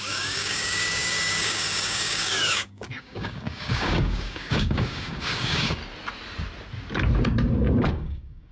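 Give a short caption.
Ryobi cordless drill driving a seat-mounting bolt: a short spin.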